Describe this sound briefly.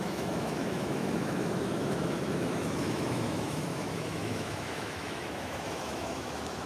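Street traffic.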